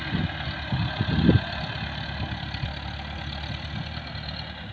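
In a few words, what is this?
tractor engine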